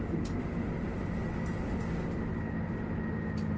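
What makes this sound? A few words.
bus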